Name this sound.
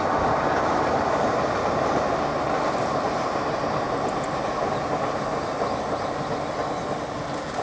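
train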